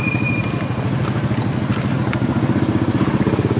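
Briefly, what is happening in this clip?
Motorcycle engine idling steadily, with a fast, even putter.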